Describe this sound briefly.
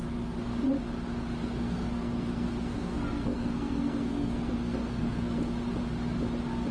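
Steady mechanical hum of a Metrolink commuter train heard from inside a passenger car.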